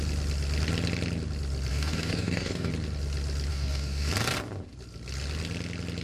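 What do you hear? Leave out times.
1959 Lincoln Continental's 430 cubic-inch V8 being started.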